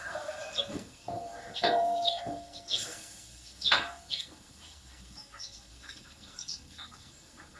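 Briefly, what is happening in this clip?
Wooden spatula scraping and tapping against a wok while chopped garlic and shallots are stir-fried in oil, in irregular strokes.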